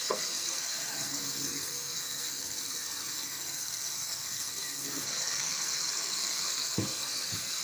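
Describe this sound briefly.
Sawmill band saw cutting through a mahogany log: a steady, high hiss, with occasional sharp knocks.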